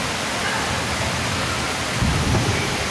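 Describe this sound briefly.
Steady rushing, splashing water.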